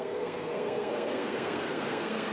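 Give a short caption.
A freight train passing through the station without stopping.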